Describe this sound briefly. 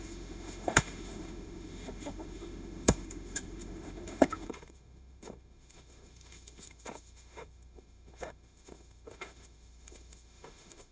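Heavy cleaver chopping raw chicken on a wooden board.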